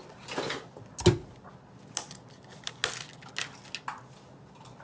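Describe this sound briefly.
Kitchen handling sounds: scattered clicks and knocks of containers and utensils being moved about.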